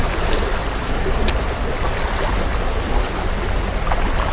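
Choppy sea water lapping and splashing against rocks and a concrete seawall: a steady rushing noise with a low rumble underneath and a few faint ticks.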